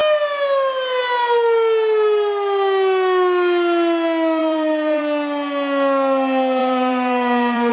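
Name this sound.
warning siren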